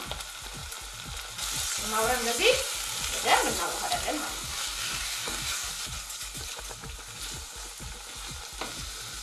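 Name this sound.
frying pan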